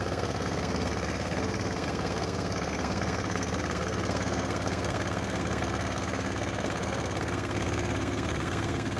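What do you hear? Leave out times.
Boat engine running steadily at an even speed, a low engine note that does not change.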